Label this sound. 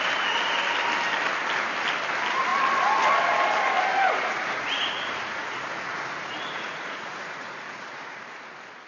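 audience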